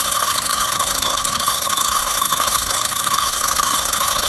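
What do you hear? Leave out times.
Small model steam engine, a Mamod MEC1 fitted with a double-acting Mamod locomotive cylinder, running steadily in steam with a constant hiss and no change in speed.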